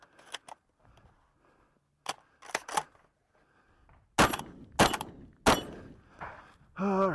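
Stoeger M3K 12-gauge semi-automatic shotgun fired three times in quick succession, about two-thirds of a second apart, at steel targets. A few quieter sharp clacks come a second or two before the shots, and a short call with a falling pitch follows near the end.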